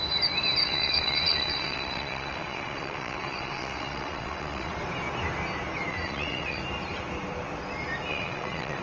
An (inevitably) urban Dawn Chorus, recorded in confinement. While the lockdown had silenced most of the traffic and city rumble, changing to Summer Daylight Saving Time pushed ahead the start of the working day for the few industries that kept going, so it coincided with the high point of the daily dawn chorus.